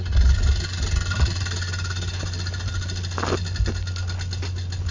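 Spinning prize wheel, its pointer flapper clicking against the pegs round the rim: rapid ticks that slow down as the wheel coasts.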